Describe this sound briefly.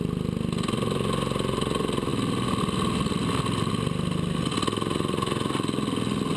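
Go-kart engines running at low revs, a steady drone of several overlapping engine pitches.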